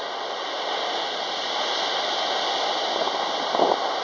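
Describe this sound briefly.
Sea waves breaking and washing up a pebble beach in a steady rush of surf.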